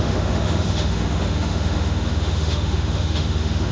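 Sailboat's inboard engine running steadily, heard from inside the cabin, with a few faint ticks and rattles over it.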